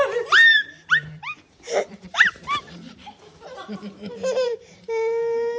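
A small child laughing and giving short high squeals that swoop up and down in pitch, ending about four and a half seconds in with one held, level squeal.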